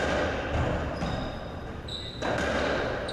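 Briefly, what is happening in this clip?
Racketball rally on a squash court.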